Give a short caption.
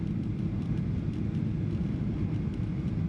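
Steady cabin noise inside a Boeing 737-800 on final approach with its flaps extended: the deep rumble of the engines and airflow, heard from a window seat.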